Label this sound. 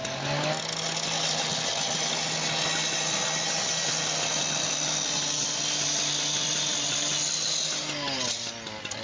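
cut-off saw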